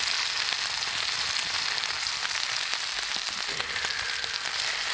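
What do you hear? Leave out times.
Thick marbled beef steak searing in an iron skillet over a wood fire: a loud, steady sizzle as its fat renders and spits, with a few sharp pops.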